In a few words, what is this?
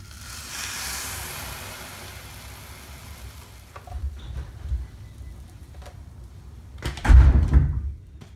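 waffle iron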